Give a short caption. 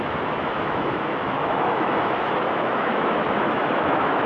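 Airbus A340-300 jet engines.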